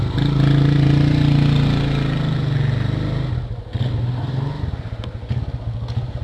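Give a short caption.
Motorcycle engine running under way.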